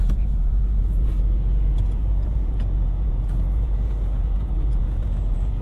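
Steady low hum inside a parked car's cabin, with a few faint clicks.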